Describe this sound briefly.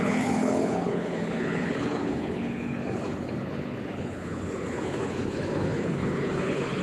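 Steady road traffic noise mixed with wind rushing over the microphone of a moving bicycle, swelling a little a few times as vehicles pass.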